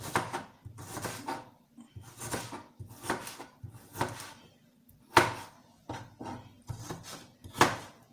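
Kitchen knife dicing ginger on a plastic cutting board: about ten sharp chops at an uneven pace, roughly one every half second to a second.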